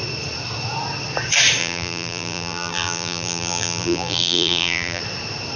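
Dry leaf litter rustling and crunching under macaque monkeys moving on it: one loud, sharp crunch about a second in, and a longer rustle a little past the middle. A faint steady insect drone runs underneath.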